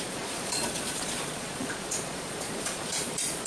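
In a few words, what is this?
utensil on plate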